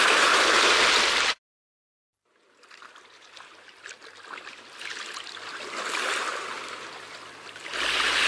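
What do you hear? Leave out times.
Underwater water noise heard through a submerged camera.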